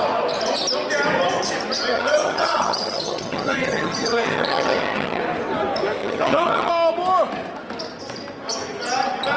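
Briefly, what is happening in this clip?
Basketball bouncing on a gym's hardwood floor among many voices echoing in the hall.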